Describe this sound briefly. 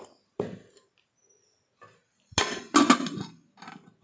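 Aluminium rice pot and its aluminium lid clinking and clattering as they are handled.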